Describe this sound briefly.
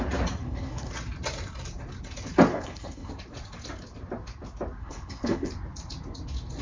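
An alarm clock and its packaging being handled: faint, scattered clicks and knocks.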